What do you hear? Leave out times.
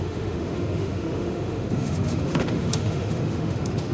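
Steady low rumble of background noise, with scattered light clicks and crinkles from plastic food containers being handled.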